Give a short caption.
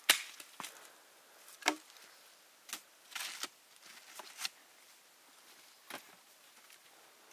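Irregular sharp clicks and knocks, a few of them louder, with short stretches of rustling or scraping between them.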